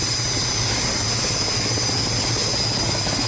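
Helicopter running: a steady, loud noise of rotor and engine with no break.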